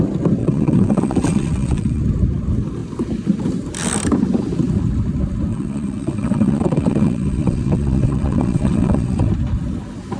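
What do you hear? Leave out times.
DN iceboat's steel runners running over smooth black ice.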